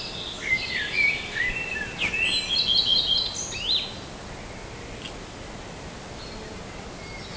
Sound effects > Natural elements and explosions
Summer evening Sweden
An evening atmosphere in the Swedish archipelago. Light wind in the trees. Several birds. Blackbird, Chaffinch and many other different birds. One bumblebee. No traffic
ambiance, birds, field-recording, forest, nature, Sweden, wind